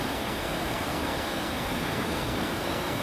The University of Texas at Austin, Austin, TX, USA - Chilling Station No. 04
Recorded with a Marantz PMD661 and a pair of DPA 4060s.